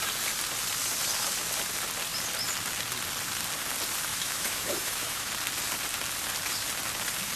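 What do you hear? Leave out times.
Steady rain falling, an even hiss with a few faint scattered ticks.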